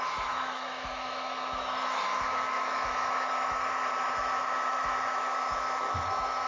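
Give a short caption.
Electric heat gun running steadily, its fan blowing with a steady whine, heating the heat-shrink crimp connectors on a wire splice.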